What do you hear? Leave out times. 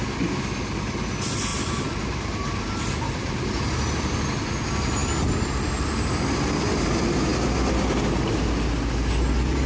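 Hino heavy truck's diesel engine working through deep mud.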